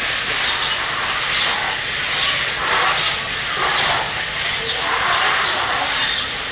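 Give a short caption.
A run of short, faint scraping strokes.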